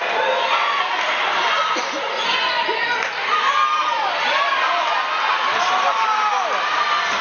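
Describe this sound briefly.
Crowd at an indoor basketball game: many spectators talking and shouting at once, echoing in the gym, with the thud of the ball bouncing on the hardwood court.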